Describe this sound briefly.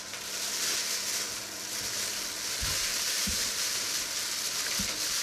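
Food frying in a lidded enameled cast-iron casserole on the hob: a steady crackling sizzle that rises and falls.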